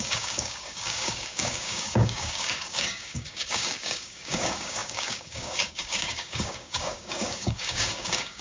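Gloved hands kneading and squeezing a wet minced-chicken kebab mixture in a stainless steel bowl: irregular soft squelches and knocks, with one sharper thump against the bowl about two and a half seconds in.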